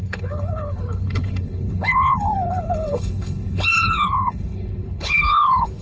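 Young kitten meowing four times, high calls that each rise quickly and slide down in pitch: a faint short one at the start, a long drawn-out one about two seconds in, and two louder ones near the end.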